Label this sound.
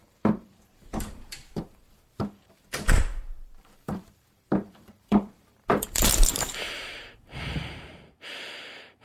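footsteps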